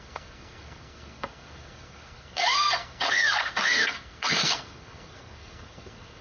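Power drill run in four short bursts, its motor whining up and back down each time. It is backing screws out of the wooden formwork around a freshly poured concrete slab.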